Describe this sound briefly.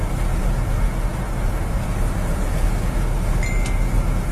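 Steady road and engine noise heard from inside a moving car's cabin.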